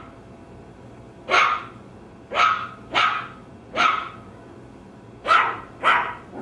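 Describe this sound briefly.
A small dog, a Maltese, barking over and over in short barks, some single and some in quick runs of two or three, with brief pauses between.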